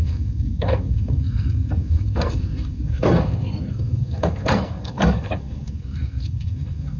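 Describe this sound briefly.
Firewood rounds and split pieces being dropped and stacked in a pickup truck bed: irregular wooden thunks and knocks.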